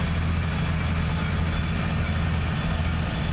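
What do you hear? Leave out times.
Claas tractor diesel engines running steadily under load as they pull Lemken harrow and seed drill combinations across a field.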